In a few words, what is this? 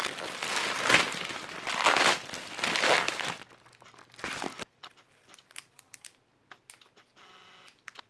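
plastic packaging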